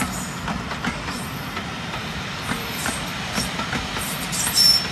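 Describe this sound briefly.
A train hauled by Foremark Hall, a GWR Modified Hall 4-6-0 steam locomotive, going past.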